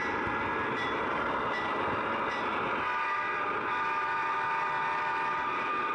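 Onboard sound of HO scale Broadway Limited Imports GE AC6000CW model locomotives: the recorded sixteen-cylinder turbo-diesel sound and horn, played through the models' small Paragon 2 speakers. A steady chord of tones runs through the whole stretch.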